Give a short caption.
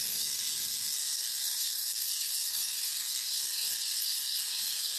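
Metalworking machine noise: a steady, high-pitched whine and hiss from a tool working steel. It changes character abruptly several times.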